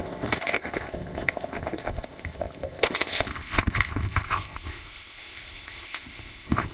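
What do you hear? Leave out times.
Sea swell surging and splashing around a kayak in a small sea cave, heard from a camera on the bow, rising and falling in loud irregular surges with a deep rumble underneath.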